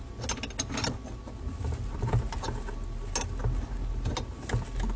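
Light, irregular metallic clicks and taps of a 5/8-inch wrench being worked and repositioned on a faucet supply-line nut as it is snugged down.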